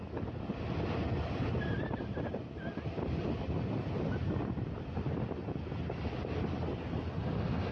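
Steady heavy wind noise buffeting the microphone as it moves along the road, a dense rushing rumble with no clear engine note. A few short high chirps come through near the middle.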